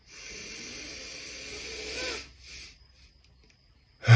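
A man's long, deep in-breath, a short second intake, then a held pause; near the end a loud voiced sigh breaks out as he lets the breath go.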